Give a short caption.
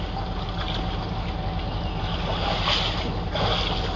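Irregular water splashing and sloshing as a man in the river tugs a snarl of trash and weeds off the underside of a cargo boat's stern, where it has fouled the running gear. A steady low engine hum runs underneath.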